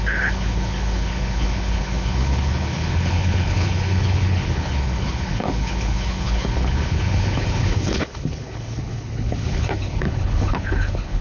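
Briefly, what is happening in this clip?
Car driving slowly, engine and tyre rumble heard from inside, with a steady low hum.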